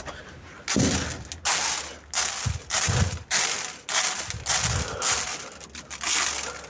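Pigeon feed grain being scattered by hand onto a plywood board: a few light clicks, then a run of short rustling swishes about one every half second.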